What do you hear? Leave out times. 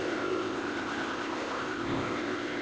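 Engine of a modified off-road 4x4 revving under load as it climbs a steep concrete slope, its pitch rising and falling.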